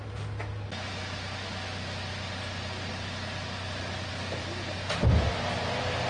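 Steady low hum under background noise while parts of a Yamaha Serow motorcycle are handled by hand, with one heavy thump about five seconds in.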